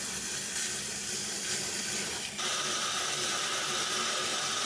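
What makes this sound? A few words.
potter's wheel clay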